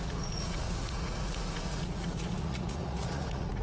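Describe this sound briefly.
Onboard sound of a Scania OmniCity N94UD double-decker bus under way: the five-cylinder diesel engine drones steadily, its pitch gliding up and down, and the interior rattles and clicks.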